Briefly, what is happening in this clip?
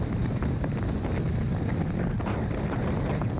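Loud, steady wind buffeting a helmet or body camera's microphone on a fast snowboard run, mixed with the hiss of the board sliding through fresh powder snow.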